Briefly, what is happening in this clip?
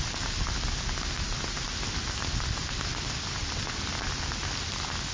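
Steady rain, with many sharp drop hits close to the microphone and a low rumble underneath.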